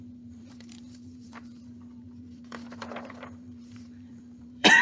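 A book page turns with a soft paper rustle over a steady low hum, then a woman coughs loudly near the end.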